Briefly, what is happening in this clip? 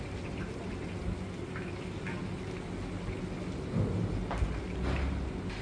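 Hot oil sizzling steadily in a large wok as shrimp cakes deep-fry, with scattered clicks of the metal wire skimmer and ladle against the wok.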